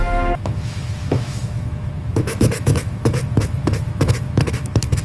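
A string of irregular sharp knocks and clicks, about a dozen, over a low rumble.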